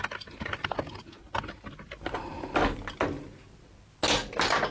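Hard plastic clicks and rattles as a washing machine's plastic water inlet valve assembly is twisted and worked free of its mounting. There is a sharper knock about three seconds in and a cluster of louder knocks just after four seconds as it comes out.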